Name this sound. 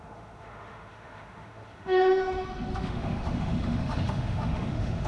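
train horn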